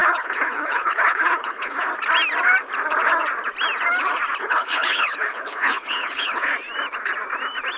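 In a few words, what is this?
goose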